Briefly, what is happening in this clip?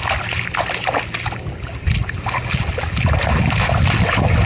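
Bare feet wading through shallow muddy water, sloshing and splashing irregularly with each step.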